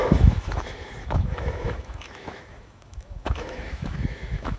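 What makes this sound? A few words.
footsteps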